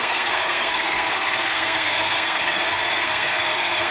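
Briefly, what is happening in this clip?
Tramontina 10.8 V cordless drill-driver, which has no hammer mode, running steadily at full speed with a masonry bit boring into a clay roof tile.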